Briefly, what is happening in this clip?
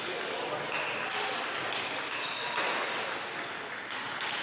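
Table tennis balls clicking off paddles and tables in irregular rallies, several matches playing at once, over a murmur of voices.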